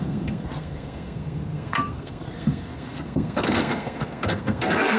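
A doorbell pressed, giving one short ding about one and a half seconds in, followed by a few thumps and then, loudest, a creaking rush near the end as the front door is swung open.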